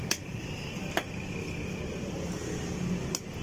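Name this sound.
fish scaling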